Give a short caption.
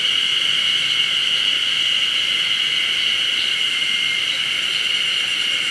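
Forest insect chorus: a steady, unbroken high-pitched drone that holds one level throughout.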